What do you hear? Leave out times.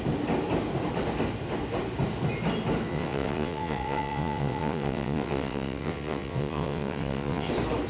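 JR East E231-series electric commuter train passing through the station at speed without stopping.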